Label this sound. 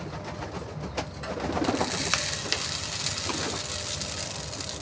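pigeon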